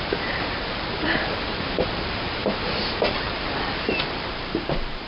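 Soft footsteps of a person walking across a room: a few light knocks, several of them about half a second apart, over faint room noise.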